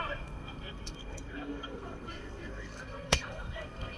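Distant shouted voices across an outdoor American football field, over a low outdoor rumble, with one sharp click a little over three seconds in.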